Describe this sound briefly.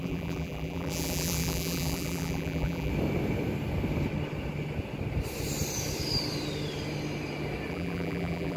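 Transperth B-series electric train humming steadily at the platform.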